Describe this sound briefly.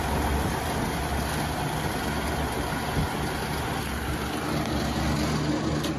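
Small box fan running, with a steady motor hum and the rush of air through its blades, and a rattle from its grille.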